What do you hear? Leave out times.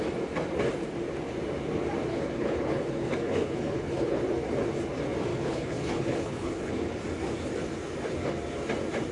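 Keikyu old 1000-series electric train running, heard from inside the car: a steady rumble of wheels on rail with clickety-clack from the rail joints and a faint steady motor hum.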